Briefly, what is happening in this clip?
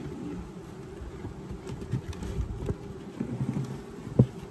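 Honeybees buzzing in a steady hum around an opened hive, broken by several sharp knocks and taps spaced irregularly.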